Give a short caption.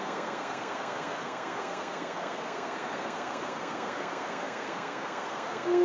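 Rushing river water running over shallow rapids, a steady even rush.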